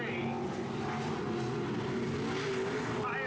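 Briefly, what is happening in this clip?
Several dirt-track stock car engines running at race pace, their pitch rising and falling over and over as the cars lap the oval and pass.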